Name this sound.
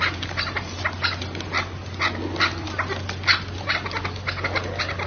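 partridge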